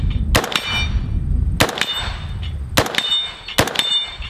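Five rifle shots from an IWI Zion-15 5.56 AR-15, about a second apart, the last two quicker. Each is followed by the brief ring of a steel target plate being hit.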